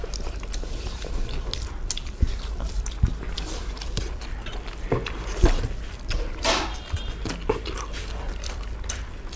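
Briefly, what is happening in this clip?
Close-miked eating by two people eating rice and curry with their hands: wet chewing and lip smacks, with fingers working food on steel plates, and a few louder smacks or clicks, over a steady low hum.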